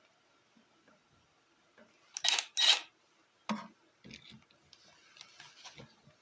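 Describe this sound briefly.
Scattered clicks, knocks and scrapes of hand tools and small metal parts being handled at a motorcycle engine.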